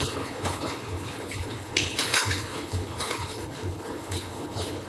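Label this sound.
cutlery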